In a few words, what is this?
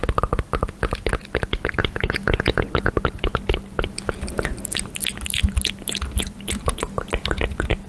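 keyboard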